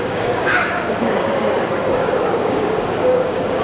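A small dog yipping, with one sharp yip about three-quarters of a second in, over a background of voices.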